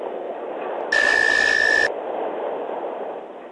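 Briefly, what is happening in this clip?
A loud, steady high-pitched whine.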